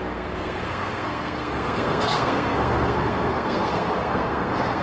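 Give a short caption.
Road traffic on a city avenue.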